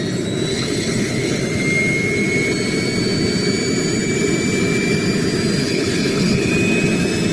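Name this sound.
turboshaft engine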